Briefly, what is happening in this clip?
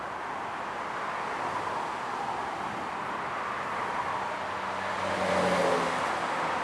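Jet airliner passing by.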